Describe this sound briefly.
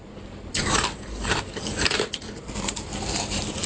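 Clear ice being crunched between a person's teeth close to the microphone.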